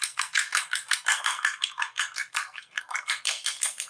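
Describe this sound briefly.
Two eggs being beaten with a metal fork in a plate.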